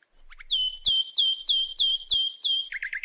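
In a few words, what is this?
songbird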